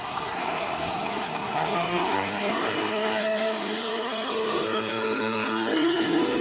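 Portable fire-pump engine running hard, pumping water through the hose line; its pitch sags about two seconds in, then climbs back and holds steady.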